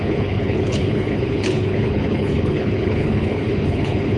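Steady mechanical hum, even and unchanging, with a few faint short clicks of a person chewing soft bread.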